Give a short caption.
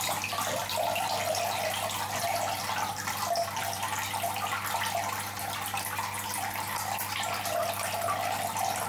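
Water trickling and dripping off a soaked aquarium filter sponge as it is lifted out of the filter chamber and held over a bucket, with a low steady hum underneath.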